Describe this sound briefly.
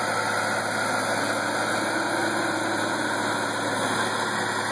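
Heavy-haul vehicle engines running steadily as a Goldhofer multi-axle platform trailer loaded with a transformer moves slowly past.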